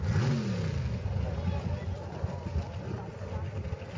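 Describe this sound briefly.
Truck engine revving.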